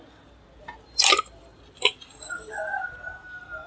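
Mixer grinder motor being pulled apart by hand: a sharp metallic click about a second in and a smaller one about two seconds in as the field-coil housing comes off the armature.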